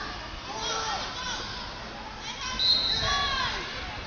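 Coaches and spectators shouting from the mat side, echoing in a large hall, as wrestlers scramble. A brief high squeak comes about three seconds in, along with a dull thump.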